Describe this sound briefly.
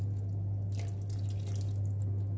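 Water trickling from a measuring jug through a small wire-mesh strainer into a plastic tub, coming in a few short pours over a steady low hum.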